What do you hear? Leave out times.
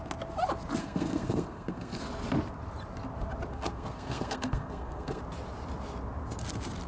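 Cardboard box and its packaging being opened and handled by hand: irregular rustling, scraping and knocks.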